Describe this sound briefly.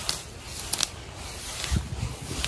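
Box hedge foliage rustling and crackling as vetch is pulled out of it by hand, with a few small sharp snaps of stems breaking.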